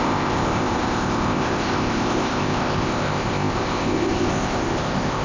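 Steady whir and hum of a running electric motor, with an even rushing air noise.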